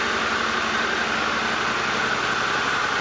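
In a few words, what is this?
motorcycle engine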